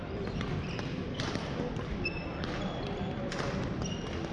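Badminton rally on a hardwood court: sharp racket hits on the shuttlecock and short squeaks of sneakers on the floor, over a murmur of voices in a large, echoing hall.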